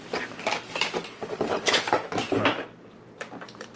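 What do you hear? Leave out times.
Small cardboard blind box being opened by hand.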